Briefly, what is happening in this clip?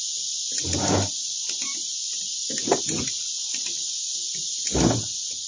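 A shed floor being winched across the ground with a come-along.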